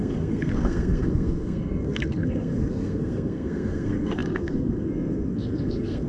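Steady low wash of water moving against a small kayak's hull as it drifts, with a few faint, brief high chirps.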